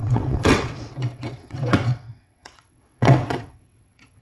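Stampin' Cut & Emboss hand-crank die-cutting machine being cranked, the plate sandwich rolling through its rollers with a steady grinding hum and clicks, stopping about two and a half seconds in. A single loud clack follows about three seconds in as the cutting plates come free.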